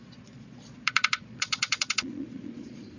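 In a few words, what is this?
mallet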